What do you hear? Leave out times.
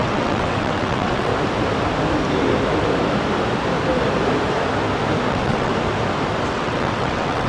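Steady, even background noise with nothing standing out: room tone in a large hall.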